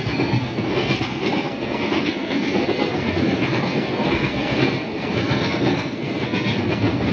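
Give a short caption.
Freight train passing close by at speed, its wagons' wheels clattering steadily over the rail joints.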